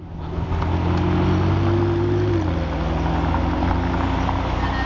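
Car engine running close by with a deep, steady note; its pitch rises slightly and then drops away about two and a half seconds in.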